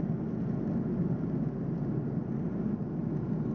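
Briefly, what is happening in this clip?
Steady cabin noise of a jet airliner in cruise: an even, deep rush of engines and airflow heard from inside the cabin.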